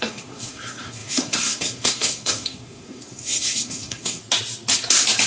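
Crinkly bag of flour being handled: rustling with scattered sharp clicks and taps, turning into a quick run of louder clicks near the end.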